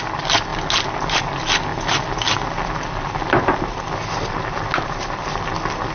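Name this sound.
scallop shells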